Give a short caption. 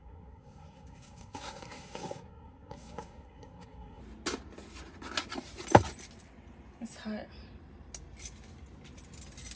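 Keys jangling and clinking on a key ring as a small keychain knife is worked off it.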